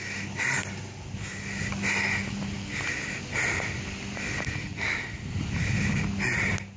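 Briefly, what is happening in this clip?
A person breathing hard close to the microphone.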